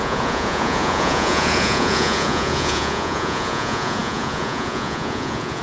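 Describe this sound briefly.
Road traffic noise: a steady wash of car and motorbike engines and tyres.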